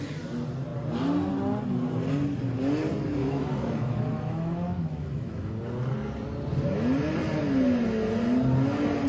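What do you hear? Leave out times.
Engines of several battered bash cars running and revving together on the track, their notes rising and falling and overlapping.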